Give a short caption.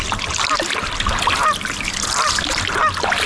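Geese honking, many short calls in quick succession, agitated by the kayak coming near them.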